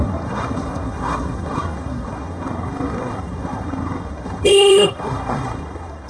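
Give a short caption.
Bajaj Pulsar NS200 single-cylinder motorcycle running along a road.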